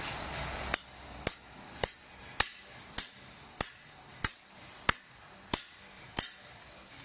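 Hammer blows knocking apart a wooden shipping frame: about ten sharp, evenly spaced strikes, a little under two a second, each with a brief ring, starting about half a second in and stopping about two-thirds of the way through.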